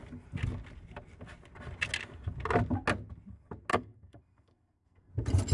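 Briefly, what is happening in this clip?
Irregular clinks, rattles and knocks of metal parts (wires, conduit locknuts, screws) being handled in and against the metal enclosure of an RV automatic transfer switch. Three knocks stand out as louder.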